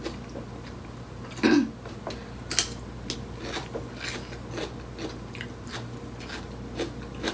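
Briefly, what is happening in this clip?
A person chewing a mouthful of Lao noodle salad close to the microphone: irregular wet mouth clicks and smacks, with a few louder ones here and there.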